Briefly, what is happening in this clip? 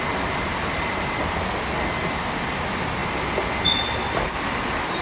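Steady rumbling drone of a railway station platform, with trains standing at the platforms and station machinery running, and a faint steady high tone running through it.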